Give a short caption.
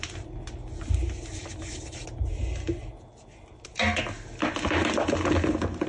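Hands crushing chunks of a dried Comet cleanser slab into loose Comet powder: crisp, crumbly crunches in irregular clusters.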